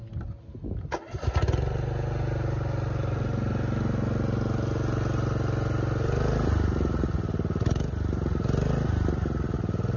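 Riding lawn mower's small engine started with the key: after a few clicks it catches about a second in and runs steadily. Its speed shifts around the middle, and near the end it winds down.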